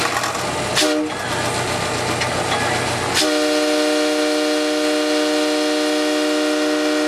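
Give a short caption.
Multi-chime air horn of an EMD FP9A diesel locomotive, heard from on board, sounding for a grade crossing.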